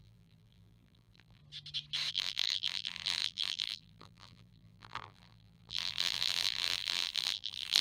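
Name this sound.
parts washing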